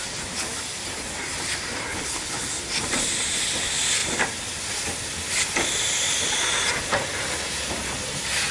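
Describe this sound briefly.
Victorian Railways K-class 2-8-0 steam locomotive moving slowly, hissing steam.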